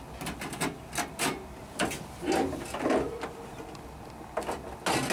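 Plastic quick-connect hose fittings and tubing being handled and snapped onto a water filter's inlet and outlet lines under an ice machine: a string of irregular clicks and knocks, with a longer rustle at the start and another near the end.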